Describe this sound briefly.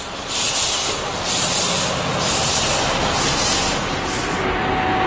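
ÖBB class 93 steam tank locomotive pulling away with a passenger train.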